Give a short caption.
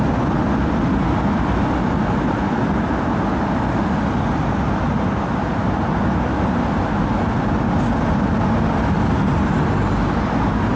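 Steady traffic on a busy multi-lane expressway: a continuous wash of tyre and engine noise that swells gently now and then as bunches of cars pass.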